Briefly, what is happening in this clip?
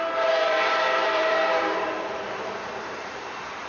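Locomotive air horn blowing two long blasts.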